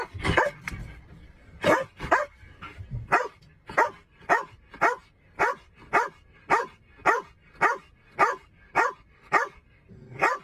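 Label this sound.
dog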